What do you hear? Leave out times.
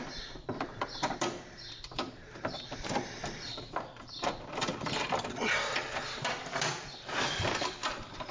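Scattered clicks, knocks and rattles of hands and tools handling a heater box under a truck's dashboard while it is being fitted to the firewall.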